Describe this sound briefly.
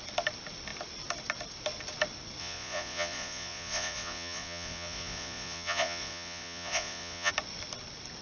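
House sparrows pecking at grain on a wooden stump: irregular sharp ticks and taps, sometimes several in quick succession, with short pauses between.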